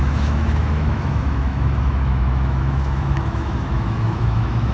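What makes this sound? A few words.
dog tags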